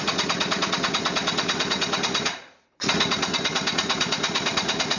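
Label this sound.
impact wrench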